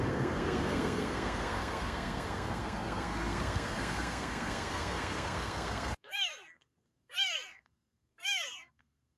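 A steady rushing noise that cuts off suddenly about six seconds in. Then a calico kitten mews five times, about once a second, each mew rising and then falling in pitch.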